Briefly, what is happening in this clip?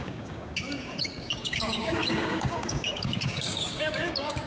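A basketball bouncing on a hardwood court, with sneakers squeaking and players' voices calling out, echoing in a large arena.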